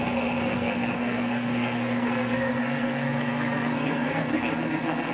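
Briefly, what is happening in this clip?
Pampered Chef Deluxe Cooking Blender running on custom blend, its motor spinning the blade through a liquid lemon pie filling with a steady whir.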